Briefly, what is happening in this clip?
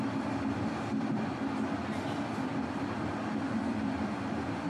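Toronto Rocket subway car running between stations, heard from inside the car: a steady rumble of wheels and running gear on the rails.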